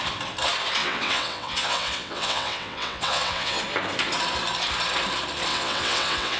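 Manual chain hoist being worked with a generator engine hanging on it: the chain clinking and the hoist's mechanism clicking in a run of short, irregular clicks.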